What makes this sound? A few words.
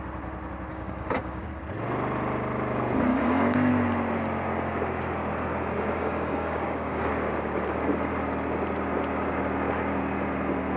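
UTV engine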